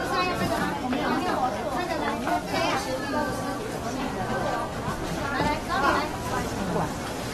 清水街, Tamsui Dist., New Taipei City - traditional market
Walking through the traditional market
Binaural recordings
Sony PCM D50 + Soundman OKM II